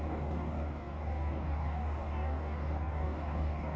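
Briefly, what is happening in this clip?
Steady cabin noise of a Boeing 737-800 in cruise: an even rushing drone of airflow and engines, heaviest in the low end, shifting slightly in level a few times.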